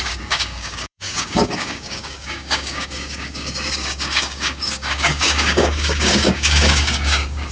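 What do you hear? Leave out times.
Glue being squeezed from a plastic bottle and spread along the board joints: small clicks, squishes and handling noises over a low hum, with heavy breathing close to the microphone.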